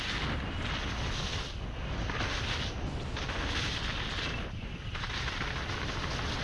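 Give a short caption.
Wind rushing over an action camera's microphone and mountain bike tyres rolling over dirt during a fast downhill descent, a loud rumble with irregular surges and dips over the bumps.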